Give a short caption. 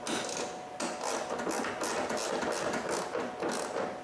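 Irregular clicks, knocks and rattles of hands working the plastic and metal parts of a car's headlight and parking light assembly and the surrounding fender area.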